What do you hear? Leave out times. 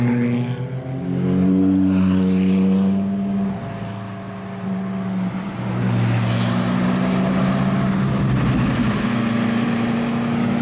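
A procession of Ferrari sports cars driving past one after another, engine notes rising and falling as each car approaches and goes by.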